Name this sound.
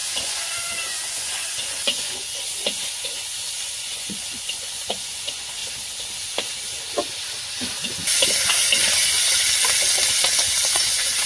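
frying food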